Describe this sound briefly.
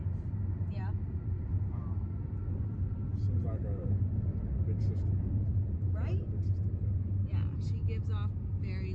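Steady low rumble of road and engine noise inside a moving car's cabin, under people talking.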